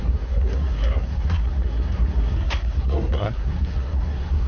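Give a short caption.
Wind buffeting the microphone in a steady low rumble over the wash of a flowing river.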